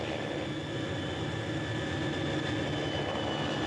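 Helicopter in flight: a steady rumble of rotor and engine noise.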